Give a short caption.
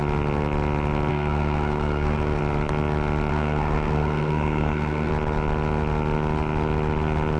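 Bajaj Pulsar NS200's single-cylinder engine, ridden through an underbelly exhaust opened up for loudness.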